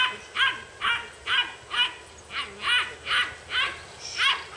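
A dog yipping over and over, about a dozen short high-pitched yips at a steady pace of two to three a second.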